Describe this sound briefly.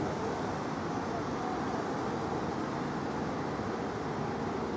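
Motorcade SUVs and vans driving past: a steady wash of engine and tyre noise.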